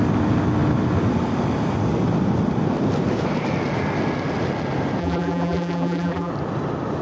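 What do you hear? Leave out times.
Yamaha motorcycle engine running at highway speed, with wind rushing over the bike.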